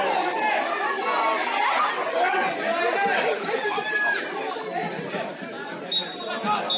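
Several voices of players and spectators talking at once across a football pitch. About five and a half seconds in, a referee's whistle gives two short blasts: the full-time whistle.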